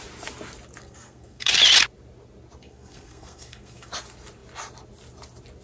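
A single short, sharp burst of noise, under half a second long, about one and a half seconds in, followed by a few faint clicks and handling sounds at a low level.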